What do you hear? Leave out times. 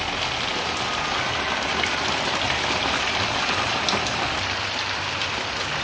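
Heavy rain pouring steadily onto a wet tiled patio and garden furniture: a constant hiss of the downpour with countless small drop splashes.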